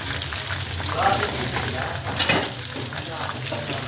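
Chicken pieces frying in a shallow layer of oil in a frying pan: steady sizzling and crackling, with one sharp pop about halfway through.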